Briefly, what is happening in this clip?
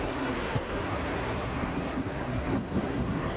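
Wind buffeting a camcorder microphone: a steady rushing noise with an uneven low rumble and no break.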